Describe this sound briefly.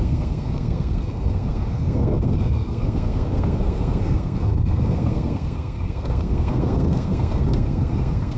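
Mountain bike riding fast down a dirt singletrack: a steady rumble of knobby tyres on the trail mixed with wind buffeting the action camera's microphone, swelling and easing with the terrain, with a few short clatters from the bike over bumps.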